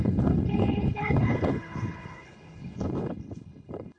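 A woman's voice outdoors, with a drawn-out, high-pitched vocal sound about a second in, over a heavy rumble of wind on the microphone.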